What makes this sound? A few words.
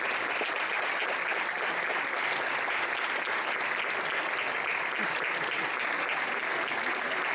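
applause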